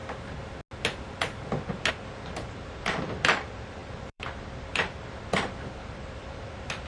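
Air hockey puck and mallets clacking: an irregular run of sharp clicks as the puck is struck and rebounds around the table, over a faint steady hum.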